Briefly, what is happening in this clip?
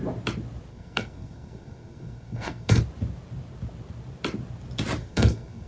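Sparse, irregular clicks and taps of a computer keyboard and mouse against near silence.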